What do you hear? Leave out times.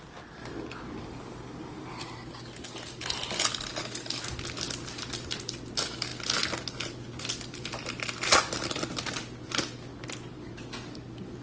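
Plastic wrapping on a blaster box of baseball cards and the packs inside crinkling and tearing as they are torn open, in many short, irregular crackles with a few denser bursts.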